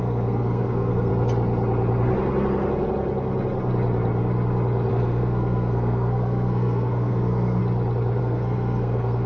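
Ford TW-25 tractor's six-cylinder turbo diesel engine pulling steadily under way, heard from inside the cab, its note dipping briefly about two seconds in and then steadying.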